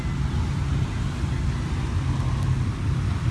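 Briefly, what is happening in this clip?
Steady low rumble of outdoor background noise, with no distinct event standing out.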